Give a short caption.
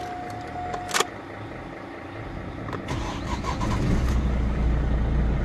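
Opel Astra H's 1.7 CDTI (Z17DTH) four-cylinder turbodiesel being started with the key.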